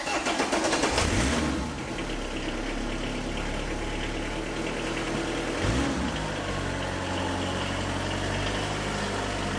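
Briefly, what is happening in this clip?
Two van doors slam shut.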